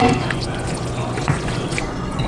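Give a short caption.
Wooden spoon stirring and tossing pasta in a skillet, with a few sharp knocks of the spoon against the pan spread through the stirring.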